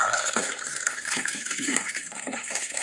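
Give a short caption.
Hot masala chai poured from an aluminium pot through a metal tea strainer into a small glass: a short knock as it begins.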